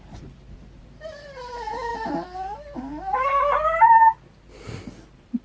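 A dog whining and yowling for about three seconds, its pitch wavering up and down and loudest just before it stops suddenly.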